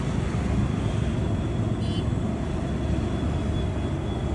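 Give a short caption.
Steady road traffic noise from a busy street, with vehicles passing throughout.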